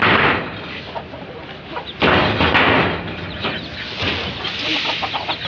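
Chickens clucking, with two loud bursts of rustling and scraping as a cloth cover and bricks are pulled off a corrugated sheet roof: one at the start and one about two seconds in.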